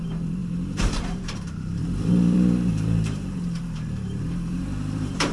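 A vehicle engine running steadily, revving up and back down once about two seconds in. There is a sharp clank about half a second in and another near the end.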